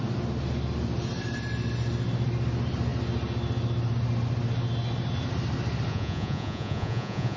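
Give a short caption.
Amtrak F59PHI diesel locomotive and its Pacific Surfliner bilevel cars rolling in along the platform while a double-stack container freight train passes on the next track: steady low diesel rumble and rail noise.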